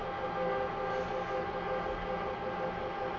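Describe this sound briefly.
Manual metal lathe running steadily, its motor and gear train giving an even hum with several constant tones, while the cross-slide power feed is being engaged and fails to catch; the instructor suspects something is out of adjustment.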